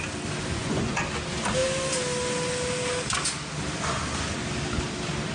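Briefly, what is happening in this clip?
A MAP tray-sealing machine running on a food-packing line: a steady drone and hum with irregular sharp clanks and knocks throughout.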